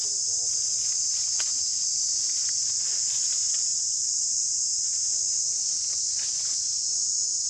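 Steady, loud, high-pitched droning of an insect chorus, unbroken throughout, with faint voices or calls rising and falling beneath it now and then.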